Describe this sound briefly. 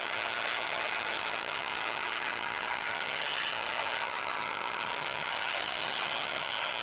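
Small electric-motor-driven wood lathe running steadily, with a hand-held turning tool scraping and cutting a spinning wooden spindle, a continuous rattling whir.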